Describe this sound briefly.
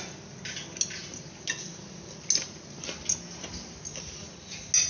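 Eating utensils tapping and clinking against ceramic plates and bowls in scattered, irregular clicks during a meal.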